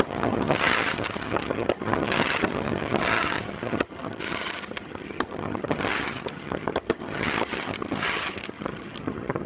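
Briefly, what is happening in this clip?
Fireworks display: a string of sharp bangs from bursting shells.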